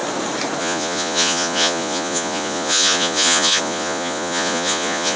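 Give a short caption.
Crinkling of a small foil snack packet being handled in the hands.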